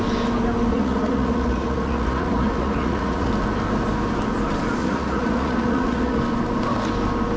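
Steady mechanical drone of ski chairlift machinery, with a low hum that drops away about half a second in and comes back strongly about two-thirds of the way through.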